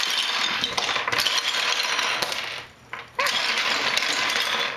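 Wooden Lincoln Logs toy logs clattering down onto a wooden tabletop as a log fort is knocked over, a dense rattle of many small wooden knocks. After a short pause about two and a half seconds in, more clatter as the loose logs are shoved around the pile.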